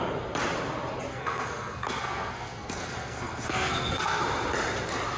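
Pickleball paddles hitting a hard plastic ball in a rally: sharp pocks at uneven intervals, about six in all, ringing in a large hall.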